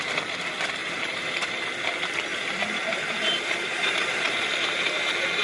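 Electric countertop blender running steadily, blending mango juice, with frequent small clicks over its motor noise.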